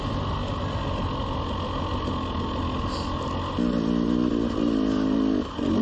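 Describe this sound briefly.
Two-stroke enduro dirt bike engine running at trail speed over a steady rush of wind.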